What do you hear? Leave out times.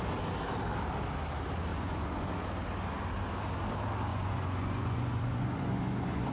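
Road traffic: cars, SUVs and vans driving past, their engines and tyres making a steady rush.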